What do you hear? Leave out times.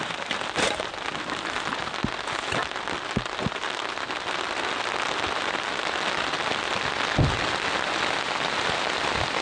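Steady rain falling on a tarp and tent fabric overhead, heard from inside the tent. A few scattered knocks come through.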